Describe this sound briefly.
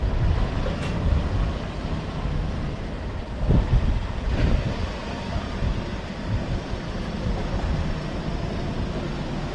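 City street ambience: a steady wash of passing traffic with a low wind rumble on the microphone, swelling briefly a couple of times.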